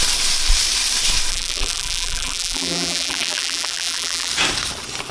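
Chicken, sliced potatoes and broccoli sizzling in a nonstick frying pan as they are tossed. The sizzle fades toward the end as the pan comes off the heat and the food is slid onto a plate.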